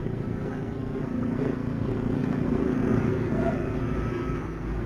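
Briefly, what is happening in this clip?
A motor engine running steadily, its hum holding at one pitch.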